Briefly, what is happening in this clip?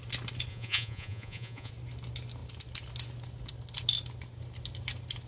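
Kittens eating wet cat food: faint chewing, with many small irregular clicks of mouths and teeth over a low steady hum.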